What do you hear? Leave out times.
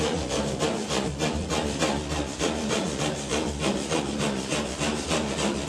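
Hand drywall jab saw sawing through green gypsum plasterboard in quick rasping strokes to cut out a niche opening.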